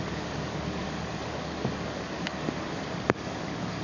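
Steady rainfall with a few sharp drops striking close by, the loudest about three seconds in.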